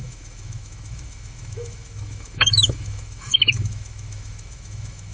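Two short, high-pitched chirping calls from barn owls, about two and a half and three and a half seconds in, over a steady low hum.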